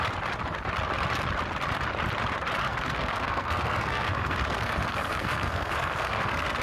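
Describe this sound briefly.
Express passenger train running, heard from the coach: a loud, steady rush of wheels on rails and wind.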